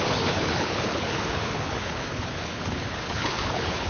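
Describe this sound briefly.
Surf breaking over rocks in a rough sea: a steady rush of foaming, churning water.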